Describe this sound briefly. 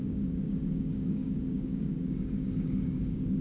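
Steady low mechanical hum and rumble, with one constant droning tone.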